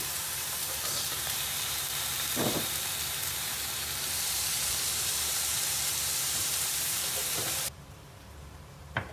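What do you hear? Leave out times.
Onion rings and strips of pork belly sizzling in oil in a nonstick frying pan.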